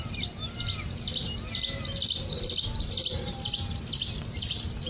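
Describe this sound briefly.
Forest ambience with birds calling.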